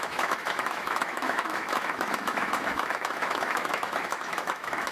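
Audience applauding: many people clapping their hands at once.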